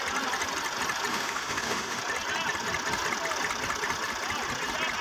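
Tractor diesel engine running hard and steady under heavy load, pulling a trolley overloaded with sugarcane that is bogged in sand.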